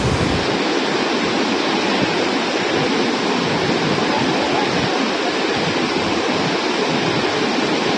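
Fast-flowing floodwater rushing around a stranded bus, a steady wash of water noise. A low rumble under it drops away about half a second in.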